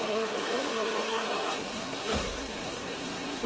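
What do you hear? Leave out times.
Arburg injection moulding machine running through a moulding cycle with a steady hum.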